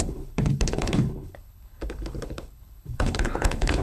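Typing on a computer keyboard: three short runs of quick keystrokes with pauses between.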